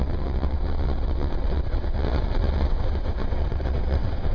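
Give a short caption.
Steady drone of a car driving at speed on a highway, heard from inside the car: road and engine noise with a heavy low rumble.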